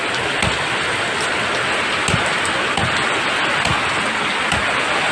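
Machete hacking through the husk of a green young coconut: about seven sharp chops at uneven intervals, over the steady hiss of rain.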